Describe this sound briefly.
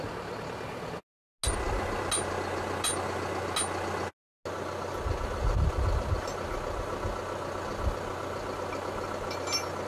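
Tractor engine idling steadily.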